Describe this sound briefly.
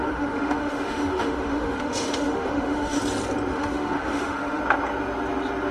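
Short bursts of squishing and rustling as a hand rummages through a soft, wet mass, over a steady low hum.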